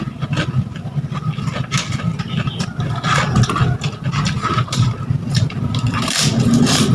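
Eating by hand: fingers scraping and picking rice off a plate lined with crinkly paper wrapping, and chewing. It comes as many short rustles, scrapes and clicks over a low steady hum, the loudest about six seconds in.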